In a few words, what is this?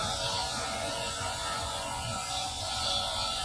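electric shaver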